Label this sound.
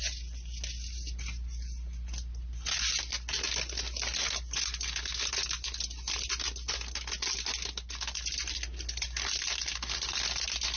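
plastic bag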